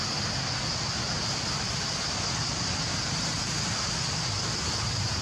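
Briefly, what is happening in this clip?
Steady outdoor background noise: a low rumble with a constant high-pitched hiss over it.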